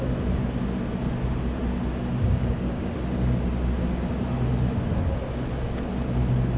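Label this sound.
motor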